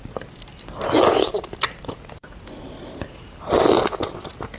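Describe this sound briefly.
A person chewing and biting cooked sea snail meat.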